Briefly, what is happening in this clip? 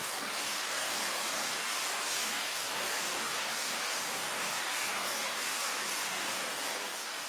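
Steady, loud rushing noise, even from low to high pitches, like falling water or a blower.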